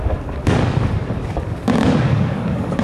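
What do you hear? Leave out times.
Aerial firework shells bursting overhead.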